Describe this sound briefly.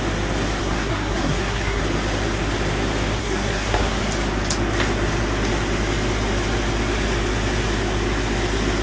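Steady low machine hum.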